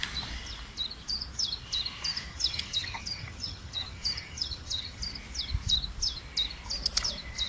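A small songbird singing faintly: a long run of quick, high, downward-slurred notes repeated about three times a second, starting about half a second in and stopping near the end.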